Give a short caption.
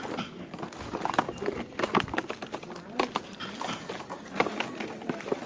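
Rocket fireworks on thin wooden sticks clicking and clattering against each other and against a cardboard box as they are packed by hand. The sound is a run of irregular taps and light rustles.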